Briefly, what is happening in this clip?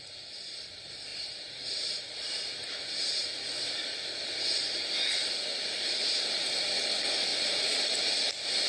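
A hissing rush of noise that swells steadily louder, a suspense build-up effect in the TV broadcast before the winner is revealed.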